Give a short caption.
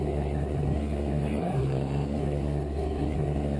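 Diesel engine of a Case IH Steiger four-wheel-drive tractor running steadily under way while towing a chisel plow.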